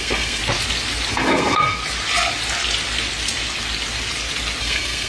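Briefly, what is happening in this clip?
Sliced potatoes sizzling in hot oil in a cast iron skillet.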